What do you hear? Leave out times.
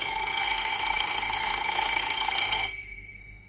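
IKEA Dekad twin-bell mechanical alarm clock ringing, its hammer rattling against the two metal bells.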